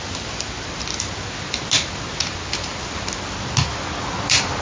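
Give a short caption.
K'nex plastic rods and connectors being snapped together by hand.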